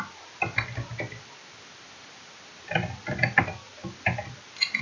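Computer keyboard typing: short runs of clicking keystrokes, a few about a second in and a quicker run around three seconds in, with single taps near the end.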